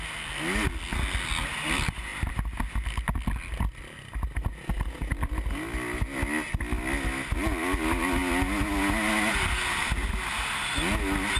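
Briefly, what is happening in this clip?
Motocross dirt bike engine revving hard up and down through the gears, heard from a camera on the rider.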